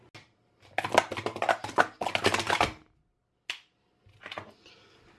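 Plastic sport-stacking cups clattering in a rapid run of clicks for about two seconds, followed by a few single taps.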